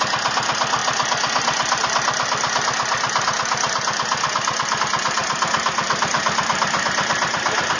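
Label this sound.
motor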